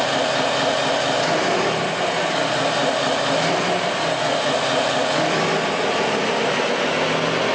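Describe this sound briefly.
Radio-controlled scale construction machines running: their motors and hydraulic pumps make a steady mechanical whirr, with faint whines that slide in pitch now and then.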